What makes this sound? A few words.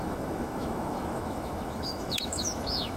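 songbird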